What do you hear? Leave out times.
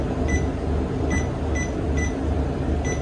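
Key-press beeps from a PushLL face-recognition finger-vein smart lock's touch keypad: seven short, high beeps, one per key, as a new six-digit admin password is keyed in and confirmed with the pound key.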